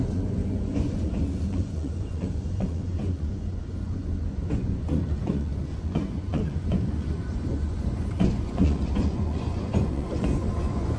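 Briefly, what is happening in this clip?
A diesel locomotive air horn sounds a short blast.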